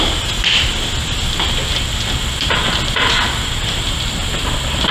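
A handful of scattered sharp plastic clicks and taps as a wiring connector is handled and pushed onto a throttle body, the loudest about two thirds of a second in.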